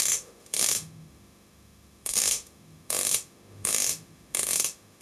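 The 120-click ceramic dive bezel of a Certina DS Action Diver being turned by hand in six short strokes, each a quick run of clicks. The bezel is tight, with no play.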